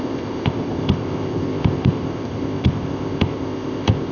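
Stylus tip tapping on a tablet's glass screen during handwriting: a string of light, irregular clicks, about two a second, over faint room noise.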